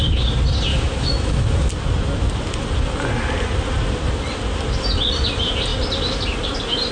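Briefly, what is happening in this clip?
Honeybees buzzing steadily from an open hive, the colony on the combs humming.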